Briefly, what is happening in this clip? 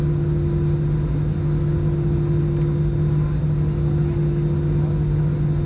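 Cabin drone of an Airbus A320 on the ground, its engines at idle: an even hum carrying a steady low tone.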